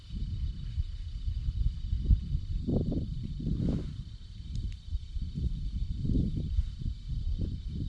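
Wind gusting against the microphone in an irregular low rumble, over a faint steady high-pitched hum.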